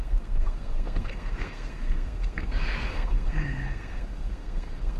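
Kayak paddle strokes dipping and splashing in pond water, with one louder splash about three seconds in.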